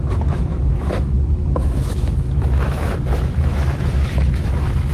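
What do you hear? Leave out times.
Short, scattered rustles and light scrapes of a cardboard takeout box and a paper napkin being handled, over a steady low hum.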